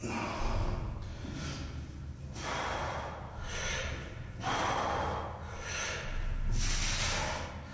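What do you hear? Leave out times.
A man breathing hard from exertion during repeated forward-bending stretches.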